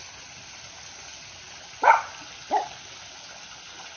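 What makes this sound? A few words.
dog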